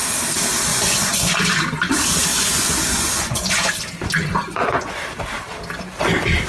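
Kitchen faucet running into a stainless steel sink, shut off about halfway through, followed by a few sharp clicks and knocks of things being handled.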